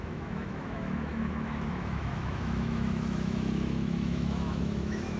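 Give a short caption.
Jet engine noise from a Boeing 737-800's twin CFM56-7B turbofans passing overhead.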